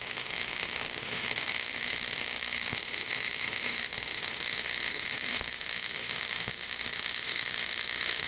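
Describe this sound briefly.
Harbor Freight flux-core wire-feed welder running a bead on 2.5-inch mild steel exhaust pipe.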